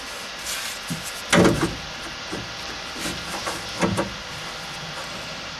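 A few scattered knocks and bumps from a plumber's hands and tools working inside an opened wall cavity among copper pipes, the loudest about one and a half seconds in and another around four seconds in.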